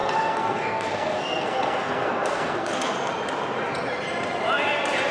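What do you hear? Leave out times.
Busy badminton hall: chatter of many players' voices, with frequent sharp, irregular racket hits on shuttlecocks from the courts around, all echoing in the large hall.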